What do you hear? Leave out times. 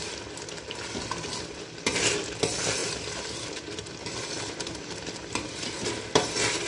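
Spatula stirring and scraping thick, bubbling milk around a steel pot, with a steady sizzle and irregular sharper scrapes against the metal. The milk has reduced almost to khoa for palkova and is stirred without stopping so it does not scorch on the bottom.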